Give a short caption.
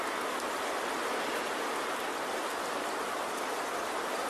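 Steady rushing water ambience, an even unbroken hiss with no deep rumble, that holds unchanged throughout.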